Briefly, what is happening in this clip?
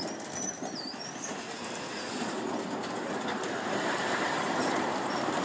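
Spinning tub ride's platform and tubs running.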